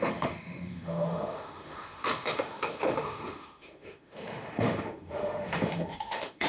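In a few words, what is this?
cutlery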